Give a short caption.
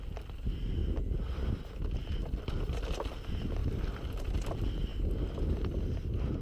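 Mountain bike descending a rocky trail at speed: a continuous rumble of tyres over stones, with short knocks and rattles as the bike hits bumps, and wind buffeting the microphone.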